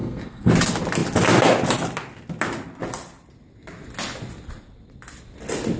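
Footsteps crunching and scraping over a debris-strewn floor, irregular and uneven, loudest about one and a half seconds in, with a couple of short lulls before the steps pick up again near the end.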